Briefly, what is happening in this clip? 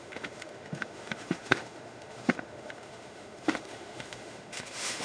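Scattered clicks and light knocks from a grind-and-brew coffee maker's plastic and metal parts being handled, with a couple of brief rustling swishes.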